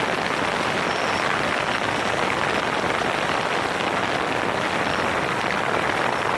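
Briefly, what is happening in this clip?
DJI Phantom 4 quadcopter's four electric motors and propellers running steadily in flight, heard from a camera mounted on the drone itself: a loud, even rushing noise with a faint high whine that comes and goes.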